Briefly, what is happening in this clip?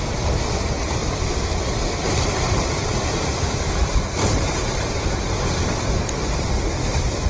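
Fast-flowing river water rushing, a loud, steady, unbroken noise with a heavy low rumble.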